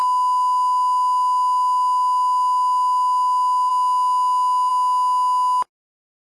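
Bars-and-tone line-up signal: a steady 1 kHz reference sine tone, the level-calibration tone that plays with colour bars at the head of a programme tape, cutting off suddenly near the end.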